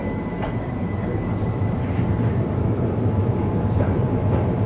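Keihan Keishin Line train heard from inside the front car as it pulls away: steady motor and running noise that builds a little as it gathers speed. A couple of short wheel clicks come as it crosses the points.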